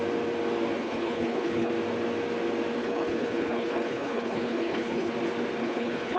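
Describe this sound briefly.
Standing hooded hair dryer's blower running with a steady hum and hiss.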